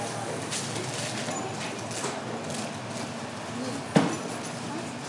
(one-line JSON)
{"title": "Bahnhofs-Bismarckviertel, Augsburg, Germany - Atmosphere in store", "date": "2012-11-07 15:43:00", "latitude": "48.37", "longitude": "10.89", "altitude": "501", "timezone": "Europe/Berlin"}